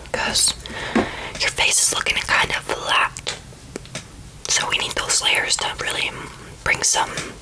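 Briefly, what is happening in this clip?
A young woman whispering close to the microphone, in breathy phrases with pauses between them and a few short sharp clicks.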